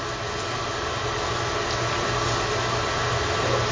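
A steady low hum, with no speech, from machinery or ventilation in the room.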